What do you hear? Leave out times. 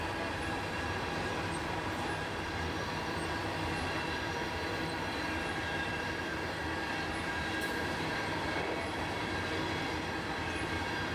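Norfolk Southern tank cars of a crude oil train rolling past at a steady speed. The steel wheels on the rail make a continuous loud rumble and rattle, with steady high ringing tones over it.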